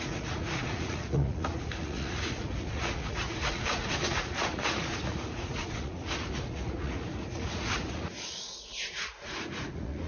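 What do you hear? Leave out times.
Fabric rustling and rubbing as a silk necktie is slid and pulled through a knot against a shirt collar, in many short soft strokes.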